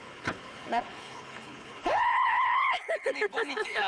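Strange vocal sounds from a person in a car trunk: about halfway through, a loud, high-pitched squeal is held for about a second with a slight wobble, then quick babbling follows, over the steady noise of the moving car. Two short knocks come in the first second.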